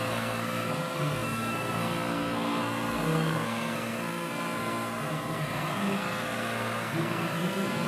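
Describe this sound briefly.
Electric Vario Boeing-Vertol CH-47 Chinook scale model helicopter hovering low, its electric motors and tandem rotors running with a steady whine.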